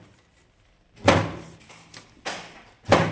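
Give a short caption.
Kanmak eyelet press stamping metal eyelets into the pleated edge of a mosquito net.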